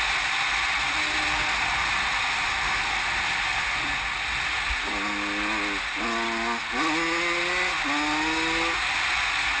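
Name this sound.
motorcycle engine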